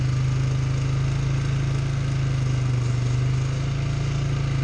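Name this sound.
ATV engine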